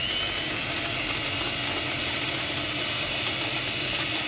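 Electric hand mixer running at a steady speed with a high whine, its beaters whipping melted chocolate, whipped cream and icing sugar into a thick ganache.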